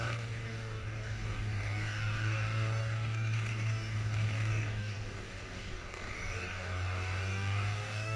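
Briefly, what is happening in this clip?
Racing kart engine heard from on board.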